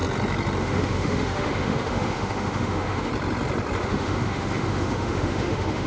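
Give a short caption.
Mahindra Yuvo 575 DI tractor's four-cylinder diesel engine running steadily under load as it pulls a tine cultivator through dry soil.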